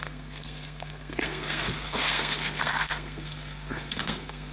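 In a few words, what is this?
tissue paper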